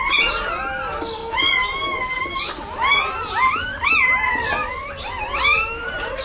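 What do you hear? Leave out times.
A litter of newborn puppies squeaking and whimpering without pause, many short, high, wavering cries overlapping.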